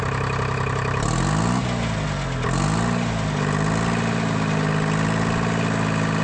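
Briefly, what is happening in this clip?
Detroit Diesel 3-53T, a turbocharged three-cylinder two-stroke diesel, running on a test stand while warming up after a cold start.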